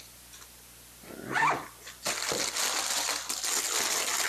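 Plastic packaging crinkling and crackling as a microfiber towel is stuffed back into its clear plastic bag, starting about two seconds in and going on densely, with a brief high-pitched sound just before it.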